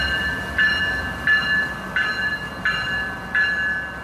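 Union Pacific diesel freight locomotive passing with a low rumble, while a bell-like tone repeats about every 0.7 seconds.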